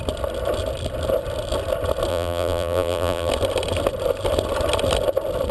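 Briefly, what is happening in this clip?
Mountain bike descending a rocky dirt track at speed: tyres crunching over loose stones and the bike rattling, with scattered knocks, wind rumble on the microphone and a steady buzzing hum.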